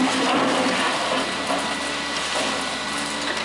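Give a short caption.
Liebherr R944 high-reach demolition excavator's bucket breaking into a concrete building: concrete and debris cracking, crunching and crashing down over and over, with the machine's engine and hydraulics running steadily underneath.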